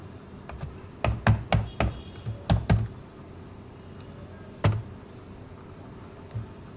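Keystrokes on a computer keyboard: a quick run of key presses in the first three seconds, then a single keystroke about five seconds in, the Enter key taking the cursor to a new line.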